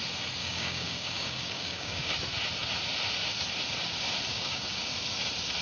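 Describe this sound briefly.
Gas welding torch flame hissing steadily while melting a brass filler rod onto a steel pipe.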